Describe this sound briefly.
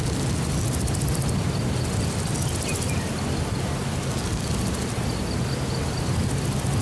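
Outdoor savanna ambience: insects trilling steadily over a low, steady rumble.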